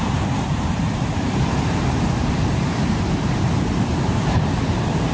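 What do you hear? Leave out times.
Large ocean waves breaking heavily in a shore break: a steady, deep, dense rush of surf and whitewater.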